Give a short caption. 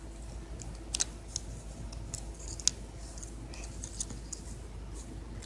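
Plastic clicks and snaps from the joints and parts of a Battleslash Transformers figure as it is worked by hand from one mode to the other, coming as scattered, irregular clicks.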